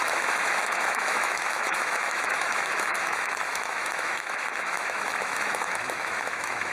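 Large audience applauding steadily, a dense patter of many hands clapping that eases off slightly near the end.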